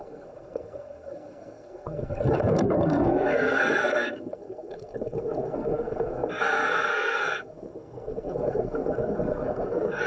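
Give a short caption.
Scuba diver's own breathing through the regulator of a full face mask underwater.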